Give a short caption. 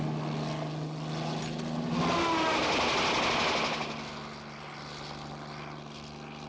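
Bell 47 piston-engined helicopter flying low, its engine and rotor running steadily.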